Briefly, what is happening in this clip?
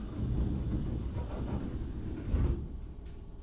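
The sliding passenger doors of a Hokuso Railway 9100-series train closing.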